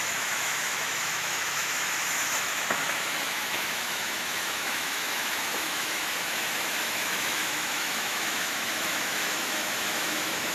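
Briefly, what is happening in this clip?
Steady, even hiss of room noise.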